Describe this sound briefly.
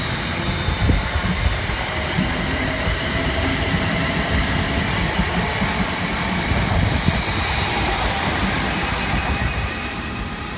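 London Northwestern Railway Class 350 Desiro electric multiple unit pulling away, its traction motors whining in several tones that slowly rise in pitch over the rumble of wheels on rail.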